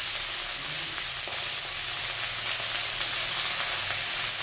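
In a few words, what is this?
frying food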